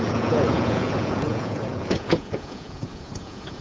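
Car noise that builds to its loudest about half a second in and then slowly fades, like a car driving away, with a few short clicks about two seconds in.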